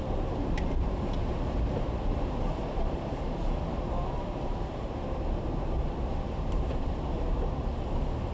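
Vehicle driving through shallow floodwater, heard from inside the cab: a steady low rumble of engine and tyres running through water.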